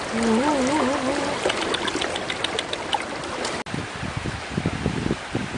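Shallow stream running over rocks, a steady water rush, with a short wavering, warbling call about half a second in.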